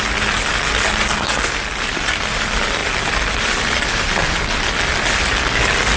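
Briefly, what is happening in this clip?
Heavy typhoon rain falling, a steady hiss with a few faint ticks of drops.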